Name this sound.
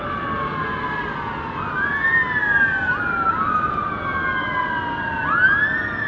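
siren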